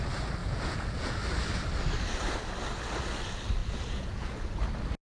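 Wind buffeting the microphone over the wash of sea water around the boat, a loud uneven rumble that cuts off suddenly about four and a half seconds in.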